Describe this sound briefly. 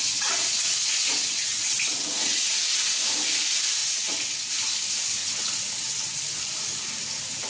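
Peeled boiled eggs sizzling in hot oil in a steel kadai, the hiss starting suddenly as they go in, with scattered crackling spatters. The sizzle slowly dies down.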